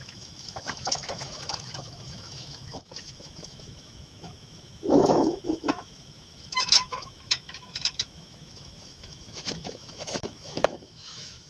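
Metal railing gate being handled and opened: a loud low scrape about four and a half seconds in, then sharp metallic clanks with a brief ring, and a few more knocks near the end, over a steady high hiss.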